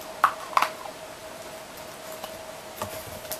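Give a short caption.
Scattered sharp clicks and taps.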